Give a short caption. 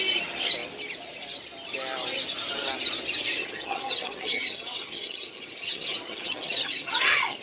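Many caged songbirds chirping and twittering at once, in short overlapping calls, with a few sharp clicks among them.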